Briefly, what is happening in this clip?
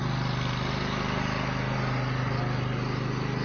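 Crickets chirping faintly.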